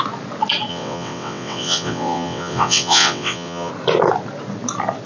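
Close eating sounds of people chewing chicken soup: wet chewing and lip smacks with scattered short clicks, one louder smack about four seconds in.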